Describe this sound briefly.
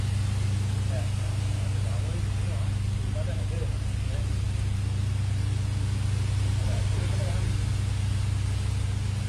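A vessel's engine running with a steady low drone, under the hiss of water-cannon spray and churning sea.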